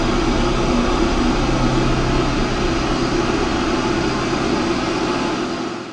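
A loud, steady droning noise: hiss with a low hum underneath, fading out quickly near the end into dead silence.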